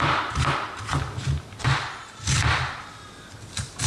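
Chef's knife slicing thin strips of red cabbage, each stroke crunching through the leaves and knocking on the cutting board, about two strokes a second. The slicing stops about two and a half seconds in, with a couple of light taps near the end.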